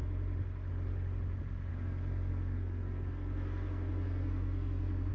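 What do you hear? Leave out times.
Narrowboat's diesel engine running steadily while cruising, a deep even drone.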